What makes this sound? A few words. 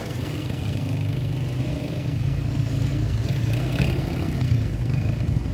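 motorcycle engine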